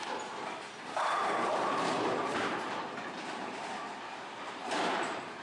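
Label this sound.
bowling pins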